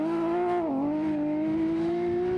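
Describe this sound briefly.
Porsche 911 GT rally car's flat-six engine under hard acceleration, its note climbing through quick upshifts.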